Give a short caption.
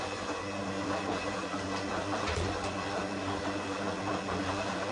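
Hoover Dynamic front-loading washing machine starting its drum turning on a rinse cycle.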